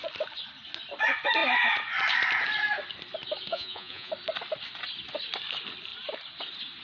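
Chickens clucking in short repeated notes, with a rooster crowing once, about two seconds long, starting about a second in.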